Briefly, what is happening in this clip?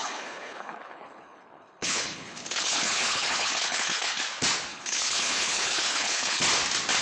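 Aerial fireworks going off. A few separate bangs come first.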